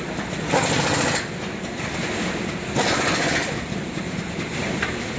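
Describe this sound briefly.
Wide belt sander running.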